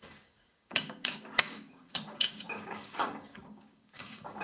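A handful of sharp metal clinks and knocks, several with a short ring, as a round metal workpiece disc is handled and set against a lathe's three-jaw chuck.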